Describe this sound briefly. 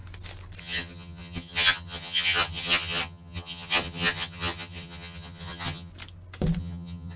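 Upper Deck hockey card packs being torn open, with the wrappers crinkling and the cards being handled.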